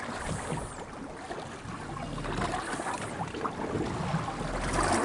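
Sea water sloshing and splashing against a boat's hull, rising and falling unevenly, loudest about five seconds in.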